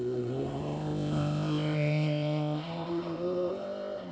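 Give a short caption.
Sport motorcycles accelerating through a hairpin bend, the engine note rising steadily as the first bike passes.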